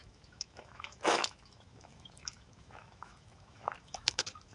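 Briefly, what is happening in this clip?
Footsteps crunching on a gravel path: irregular crunches with pauses between.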